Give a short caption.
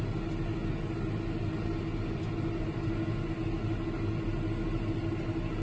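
John Deere tractor engine running steadily under load while its PTO drives a crankshaft spading machine with a seed drill.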